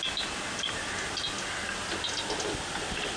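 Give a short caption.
Light clicks and taps of a plastic spoon against small plastic containers as they are handled.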